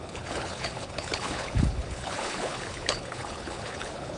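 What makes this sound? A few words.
water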